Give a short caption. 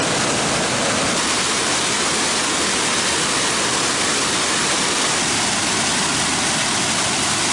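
Steady, loud rush of a waterfall swollen with muddy rainy-season water, pouring over a rock ledge and crashing onto boulders below.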